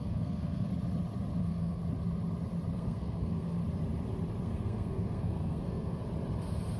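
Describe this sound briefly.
New Holland CR8.90 combine on Powerflex tracks harvesting corn with a Geringhoff 12-row corn head.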